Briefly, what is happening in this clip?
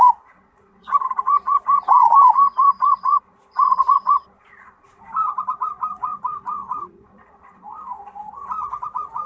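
Zebra dove (perkutut) singing.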